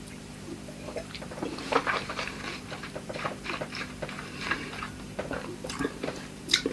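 A person sipping whisky and working it around the mouth while tasting: faint wet clicks and smacks of tongue and lips, scattered and irregular.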